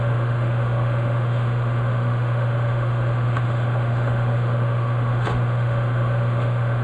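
Steady electrical hum and hiss, with a few light clicks from card packs and a card box being handled; the sharpest click comes about five and a half seconds in.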